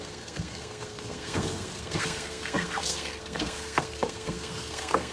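A wooden spatula stirring and turning chunks of lamb in masala in a stainless steel sauté pan, with a series of short knocks and scrapes against the pan, over the food sizzling. A faint steady hum runs underneath.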